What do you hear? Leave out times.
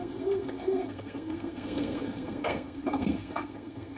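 Clinks and knocks of a metal idli steamer plate and pot as dumplings are set into it for steaming.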